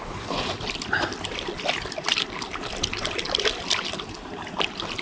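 River water trickling and splashing, with many small irregular splashes over a steady rush.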